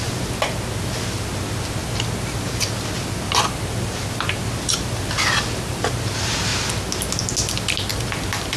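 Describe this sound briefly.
Thick dulce de leche being spooned from a tin into a glass bowl: sticky, wet squelches with scattered light clicks and taps of the metal spoon.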